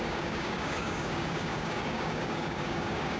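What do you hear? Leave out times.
Running noise inside a JR Kyushu 415 series (100 subseries) motor car at speed: the steady hum of its resistance-controlled MT54 traction motors over wheel-and-rail rumble.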